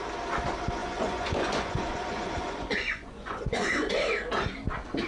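Electric sewing machine running steadily for a few seconds, stopping a little under three seconds in, followed by a few short loud vocal sounds like coughs.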